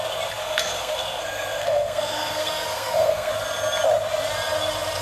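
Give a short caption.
Electric drive motors and plastic gearboxes of two toy RC bulldozers, a Huina 1554 and a Yigong model, whining steadily as they crawl on their tracks and shove blade against blade.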